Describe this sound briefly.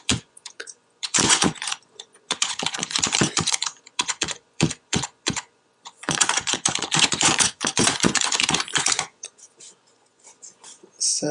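Typing on a computer keyboard.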